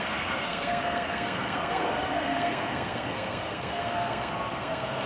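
Steady background noise of an indoor swimming pool hall, with a few faint clicks and one sharper click near the end.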